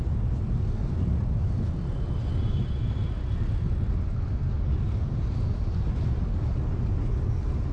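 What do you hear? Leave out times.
Steady low rumble of wind on the microphone while cycling.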